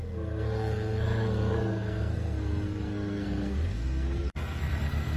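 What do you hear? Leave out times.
Off-road vehicle engines running and revving on a dirt hill track, the engine note rising and falling, with sudden changes in the sound a few times.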